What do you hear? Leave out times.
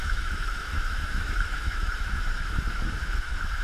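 Water running and splashing over a rock shelf at the top of a waterfall, with gusty wind rumbling on the microphone and a steady high drone of cicadas.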